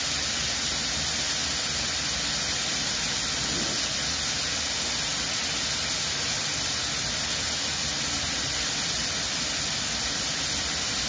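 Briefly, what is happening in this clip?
Thin slices of marinated beef and garlic sizzling in hot oil in a frying pan, a steady even hiss as the meat browns.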